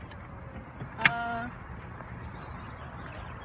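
Steady low rumble of a car's engine and cabin, heard from inside the car. About half a second in there is a sharp click, followed by a short steady tone lasting under half a second.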